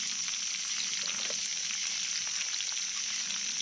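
Quahog clam cakes sizzling in oil in a pan over an open campfire, with frequent small pops and crackles. They are frying close to ready to flip.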